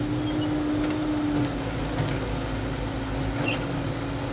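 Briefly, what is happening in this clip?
Diesel engine of a Caterpillar hydraulic excavator running steadily while digging and loading, its drone stepping slightly up and down in pitch, with a few faint knocks scattered through.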